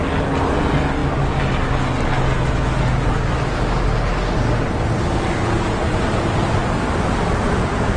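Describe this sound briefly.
Steady wind noise buffeting the microphone of a camera carried on a moving bicycle, over the hum of car traffic on the bridge roadway.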